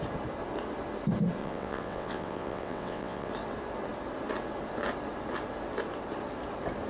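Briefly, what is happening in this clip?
Wet chewing and biting of sticky sauced spicy chicken, rice cakes and instant ramen noodles.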